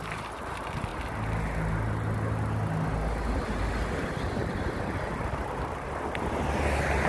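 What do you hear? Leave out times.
Wind rumble and road noise from a bicycle being ridden along a city street, with traffic passing.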